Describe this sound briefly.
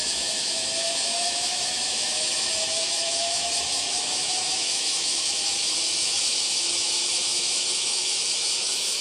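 JR West 225 series electric train pulling away from the platform.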